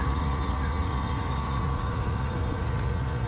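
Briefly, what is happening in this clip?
Lennox Merit heat pump outdoor unit running with a steady hum of several held tones, over a low rumble that rises and falls.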